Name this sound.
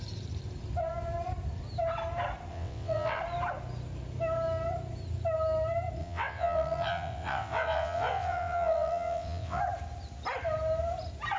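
dog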